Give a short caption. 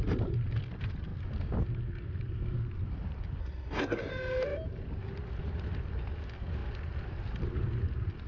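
Wind buffeting the microphone of a handlebar camera on a moving e-bike, a steady low rumble.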